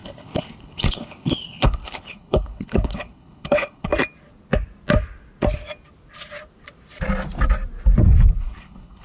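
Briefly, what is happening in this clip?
Wood being struck by hand.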